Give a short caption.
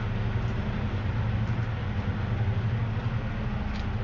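Semi truck's diesel engine idling: a steady, even low drone, with a few faint clicks over it.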